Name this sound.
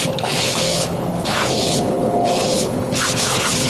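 rag wiping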